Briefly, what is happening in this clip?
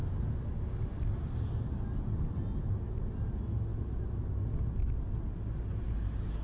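Car driving on a town road, heard from inside the cabin: a steady low rumble of engine and tyre noise.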